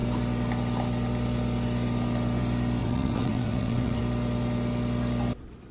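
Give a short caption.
Breville coffee machine running as it brews coffee into a glass.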